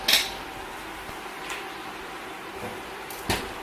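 Handwork with a screwdriver on an old mixer's metal front panel: a sharp click near the start, a few faint ticks, and a louder knock about three and a half seconds in.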